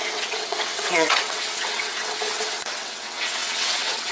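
Marinated chicken pieces sizzling in hot oil in a wok while being stirred with a wooden spatula, a steady frying hiss. About a second in comes a short rising squeak ending in a knock.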